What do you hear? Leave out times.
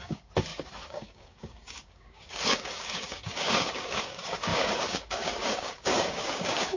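Packaging being handled as a gift box is opened: a few soft taps and rustles.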